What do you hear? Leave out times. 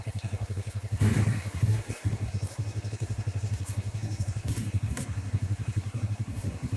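A small engine running steadily nearby, an even low drone that does not rise or fall. Over it come faint soft clicks and squelches of thick batter being worked by hand in a plastic basin.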